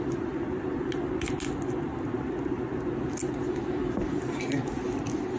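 Scattered small metallic clicks and ticks of a screwdriver and a second tool against an alien coil and the steel deck of a rebuildable vape atomizer during coil positioning, over a steady low hum.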